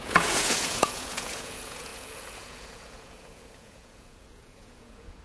Sound effects > Animals
Bike riding in the forest
bicyc, forest, bike, stereo